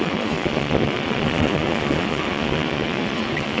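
Rushing whitewater of a shallow, rocky Class II rapid churning around an inflatable raft, a steady noise, with wind buffeting the microphone.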